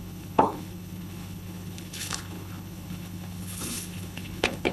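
Loose coloured sand being worked on a sand-painting card: a sharp tap about half a second in and a soft hiss of sand sliding, then three quick knocks near the end as the tipped-up card is handled. A faint steady hum lies underneath.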